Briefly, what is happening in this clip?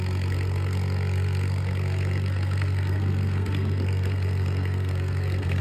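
Minneapolis-Moline G tractor's big four-cylinder gasoline engine running steadily while the tractor drives along a road, heard from the driver's seat behind the exhaust stack.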